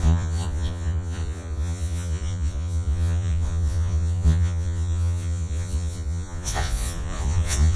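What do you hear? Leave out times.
Water sloshing and splashing in a washbasin as hands rub and wash a baby monkey, over a steady low rumble.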